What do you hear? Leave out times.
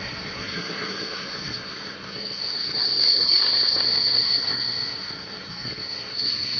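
Passenger coaches rolling past along the platform, their wheels squealing on the rails in a high, steady pitch that comes and goes in four long stretches, with rumbling rail noise in between.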